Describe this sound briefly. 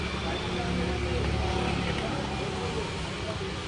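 Street background noise: a motor vehicle engine running steadily.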